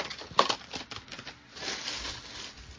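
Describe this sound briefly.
Foil wrappers of 2022 Panini Diamond Kings baseball card packs crinkling and crackling as they are handled.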